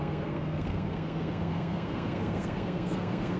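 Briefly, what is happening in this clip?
Nissan SR20DE 2.0-litre four-cylinder engine, with a GT header and no catalytic converter, accelerating hard from a standstill.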